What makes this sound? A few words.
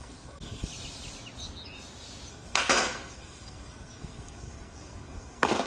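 baseball mitt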